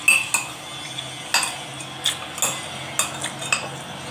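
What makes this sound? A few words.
cutlery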